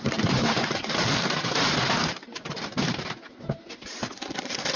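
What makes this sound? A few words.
cushion handling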